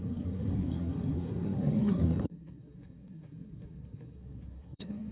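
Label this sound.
engine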